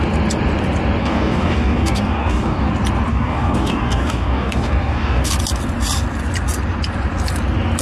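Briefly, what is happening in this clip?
People eating with their hands, chewing and biting into fried kerupuk crackers.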